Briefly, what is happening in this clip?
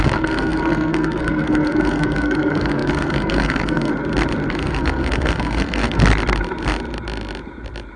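Steady rushing wind and road noise on a camera moving along a street, with a faint steady whine.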